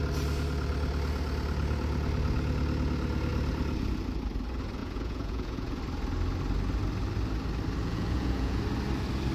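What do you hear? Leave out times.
Farm tractor's diesel engine running.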